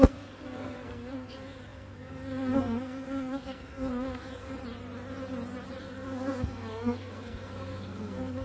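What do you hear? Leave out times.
A crowd of honeybee workers buzzing steadily at close range.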